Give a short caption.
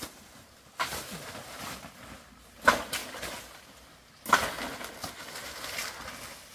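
Dry sticks and brush being broken and gathered: irregular sharp snaps and knocks, with rustling between them.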